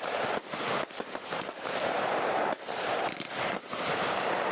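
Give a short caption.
Aerial fireworks display.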